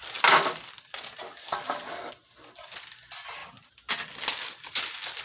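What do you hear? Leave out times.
Clear plastic bags holding plastic model kit sprues crinkling and rustling as they are handled, with sharp clicks of the plastic parts knocking together.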